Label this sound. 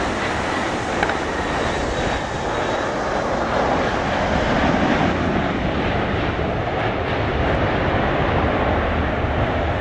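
jet airliner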